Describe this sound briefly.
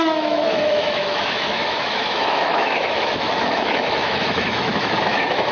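A Rajdhani Express running through a station at speed.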